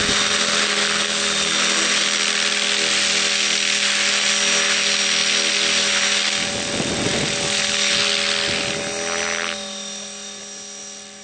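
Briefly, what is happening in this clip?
Radio-controlled model helicopter flying overhead: a steady whine of rotor and motor tones under a loud rushing rotor noise.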